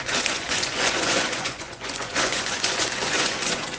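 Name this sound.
plastic bag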